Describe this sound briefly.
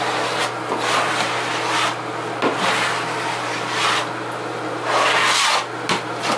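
Putty knife scraping white filler across a plywood subfloor in a run of irregular strokes, over a steady low hum.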